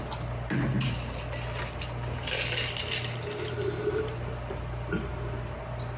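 A person drinking water from a cup: a sharp clink about half a second in, then gulping and liquid sloshing as he drinks.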